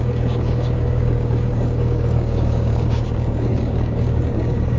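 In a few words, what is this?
engine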